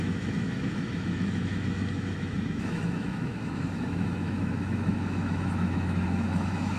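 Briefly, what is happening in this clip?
Kubota DC-70 rice combine harvester's diesel engine and threshing machinery running steadily while harvesting, heard from across the field as a continuous drone.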